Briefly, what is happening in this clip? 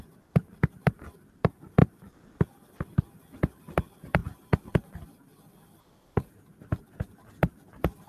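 Stylus tapping on a tablet screen while handwriting.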